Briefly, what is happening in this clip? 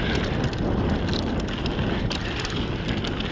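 Wind buffeting the camera microphone and mountain-bike tyres rumbling over a dry dirt trail at speed, with the bike clattering and knocking as it hits bumps and roots on a steep descent. The noise is loud and continuous and eases briefly a few times.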